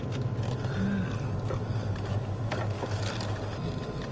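Car engine and road noise heard inside the cabin while driving: a steady low hum, with a few faint clicks.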